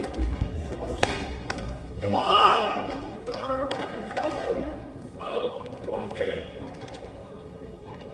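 Indistinct voices in a sports hall, loudest a couple of seconds in and again later, with scattered short knocks and a few low thuds.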